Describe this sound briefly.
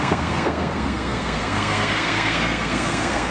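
Diesel engine of a Cat 323D tracked excavator running steadily under load as it digs and loads, with a heavy truck's engine idling alongside.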